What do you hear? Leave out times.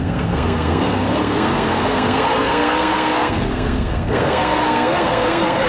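Dirt-track race car engine heard through an in-car camera, its pitch rising and falling as the throttle is opened and lifted, over steady wind and running noise.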